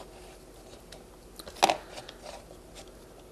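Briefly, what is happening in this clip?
Hard plastic parts of a toy robot figure and its detachable gun clicking and knocking as they are handled and set down on a table.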